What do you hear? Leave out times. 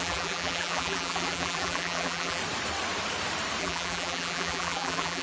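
Waterfall and rocky stream rushing, a constant even hiss of falling water.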